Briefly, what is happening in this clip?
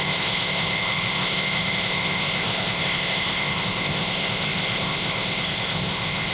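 Steady engine running on a jet fighter flight line, with a strong low hum.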